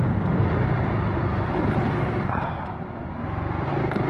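Honda RS150R's single-cylinder four-stroke engine running as the motorcycle rides along, mixed with wind rushing over the microphone. The sound eases off briefly about three seconds in, then rises again.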